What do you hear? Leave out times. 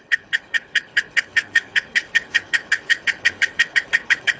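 Cicada singing.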